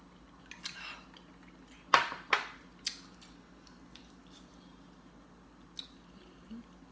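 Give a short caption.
Close-up eating sounds of a person biting and chewing a boiled potato: wet chewing and mouth smacks with scattered clicks.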